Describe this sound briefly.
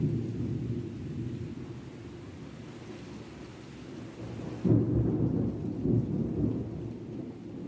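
Rolling thunder from a summer night thunderstorm: long, low rumbles that swell and fade several times.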